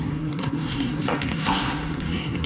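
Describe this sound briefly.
Steady low hum with a few scattered clicks of a computer mouse.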